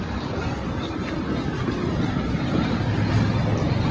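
Low, steady rumble of outdoor city ambience, most likely distant traffic, growing a little louder in the second half.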